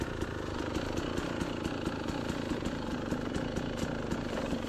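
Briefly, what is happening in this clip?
Dirt bike engine revving in short, repeated throttle bursts as it is ridden.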